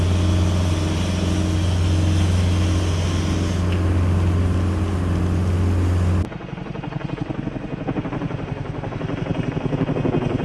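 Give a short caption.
Steady engine hum from bushfire firefighting footage, changing abruptly several times as the shots cut.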